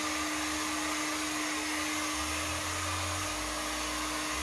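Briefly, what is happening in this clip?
Handheld hair dryer running steadily for the whole stretch, a continuous rush of air over a steady low motor hum.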